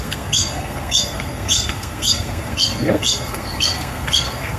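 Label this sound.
bird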